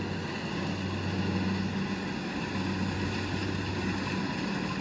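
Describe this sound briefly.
Compact rice combine harvester running steadily while it harvests.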